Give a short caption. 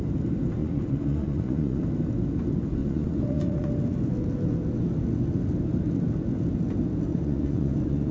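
Steady low roar of a jet airliner's engines and airflow, heard inside the passenger cabin as the plane climbs out after takeoff.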